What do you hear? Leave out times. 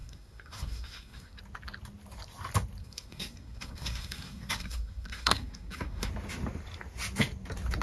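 A cat crunching dry kibble: a steady, irregular run of small crisp crunches and clicks as it chews.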